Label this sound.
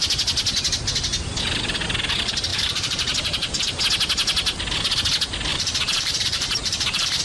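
sparrow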